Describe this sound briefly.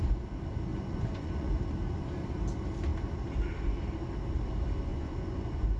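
Cabin noise of a Boeing 737-800 taxiing: a steady low rumble from the airframe and the idling CFM56 jet engines, with faint steady whining tones above it and a few small clicks.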